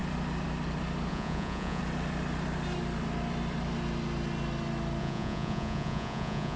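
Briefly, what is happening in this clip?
Engine running at steady, held revs while towing a stuck mower out on a strap.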